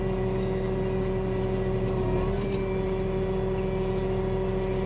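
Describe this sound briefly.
John Deere tractor's engine and hydraulics running steadily under working load as it powers a Hypro 755 processor limbing a tree, heard from inside the cab. The engine holds an even pitch with a steady whine on top.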